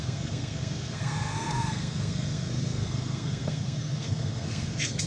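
A short, high, bleat-like macaque call about a second in, over a steady low hum. A few sharp clicks follow near the end.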